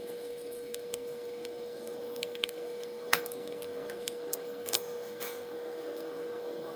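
Small metallic clicks and taps from a screwdriver and carburetor parts being handled while a Carter BBD two-barrel carburetor is reassembled. The sharpest clicks come about three and four and a half seconds in, over a faint steady hum.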